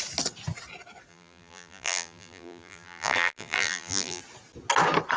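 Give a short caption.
A trading card being handled and put into a clear plastic holder.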